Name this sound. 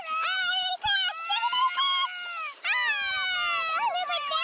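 child voice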